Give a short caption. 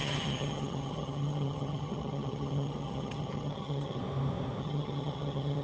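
TIG welding arc: a loud crackling hiss as the arc strikes, settling into a steady electrical hum with a few sharp clicks.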